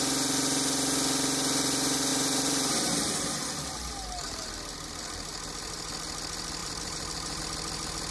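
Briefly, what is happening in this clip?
2006 Cummins ISB 5.9-litre inline-six turbodiesel running at idle.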